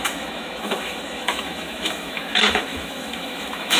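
A few light clicks and taps in a small room, with one louder, brief knock about two and a half seconds in and another near the end.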